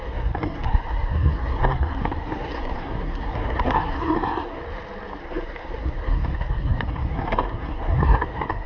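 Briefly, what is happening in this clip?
Canyon Grand Canyon CF SL 8.9 mountain bike riding fast down a rough dirt singletrack: tyre rumble and wind on the microphone, with constant clattering from the bike over the bumps.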